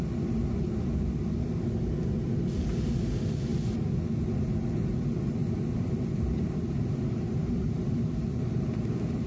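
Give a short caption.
Cabin noise of a Boeing 737-500 taxiing, heard from a window seat over the wing: the steady low rumble of its CFM56 engines at taxi power.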